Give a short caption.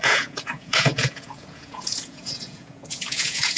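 Hockey card packs torn open by hand: bursts of tearing and crinkling packaging, with many short rustles and taps as the cardboard and cards are handled.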